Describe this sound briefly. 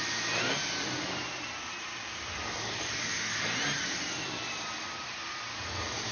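Miele C3 Complete canister vacuum running with its air-driven turbo brush head being pushed back and forth over carpet.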